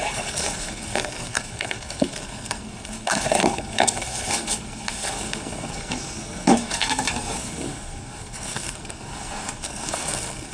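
Light, scattered clicks and taps of long metal tweezers and a clear plastic cup knocking against a plastic tub, with a few louder knocks about three seconds in and once more about six and a half seconds in.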